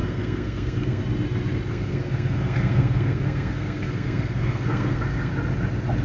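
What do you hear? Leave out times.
Steady low hum.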